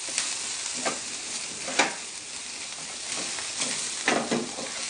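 Onions and mushrooms sizzling steadily on the hot steel plate of a Blackstone electric griddle turned up to 260 °C for quick browning, with a metal spatula scraping and turning them a few times.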